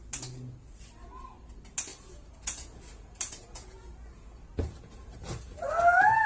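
A few sharp clicks and rattles of small items being picked through in a plastic tub, then, about five and a half seconds in, a short, louder whining call that rises and falls.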